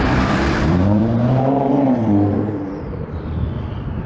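Cars passing close by on a road. Tyre noise comes first, then one engine's note rises and falls as it goes past. The sound fades away in the second half.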